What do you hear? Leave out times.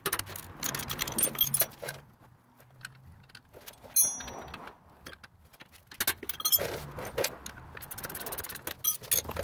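Wrench and socket working loose the brake caliper bolts on a car's rear wheel hub: a run of quick metallic clicks and clinks.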